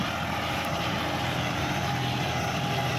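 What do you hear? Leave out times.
John Deere tractor's diesel engine running steadily under load while it pulls a mouldboard plough through the soil.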